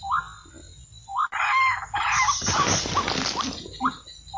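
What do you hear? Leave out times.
White-breasted waterhen calls.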